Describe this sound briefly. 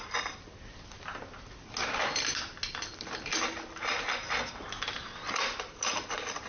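Bicycle chain rattling and clinking in irregular bursts as it is pulled by hand onto the chainrings of an e-bike crankset, links knocking against the teeth and each other.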